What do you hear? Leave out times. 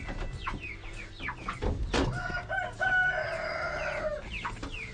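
Chickens clucking in short calls.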